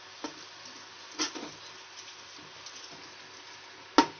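Steel slotted spoon stirring yogurt into thick masala in an aluminium pot: soft scraping with a few clinks against the pot, the sharpest knock about four seconds in.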